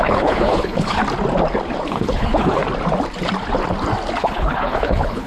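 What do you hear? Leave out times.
Kayak paddle strokes: the blades dipping into and splashing through the river water, with dripping and water washing along the hull.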